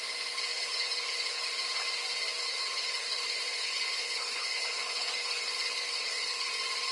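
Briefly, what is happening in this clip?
Electric stand mixer's motor running steadily with a constant whine, kneading bread dough.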